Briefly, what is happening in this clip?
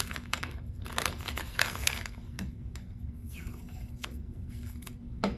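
Kraft paper bags rustling and crinkling as they are handled, folded and pressed flat.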